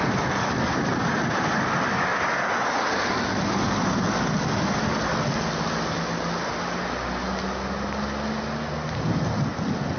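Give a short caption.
Vintage AEC Regal IV RF single-deck bus's diesel engine accelerating past.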